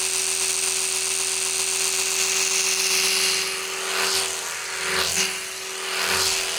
Electric Toothbrush Flyby
Flybys of an electric toothbrush.
electric, flyby, fly-by